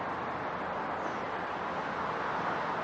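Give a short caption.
City traffic noise: a steady, even rush of passing vehicles that swells and eases slowly, with no single event standing out.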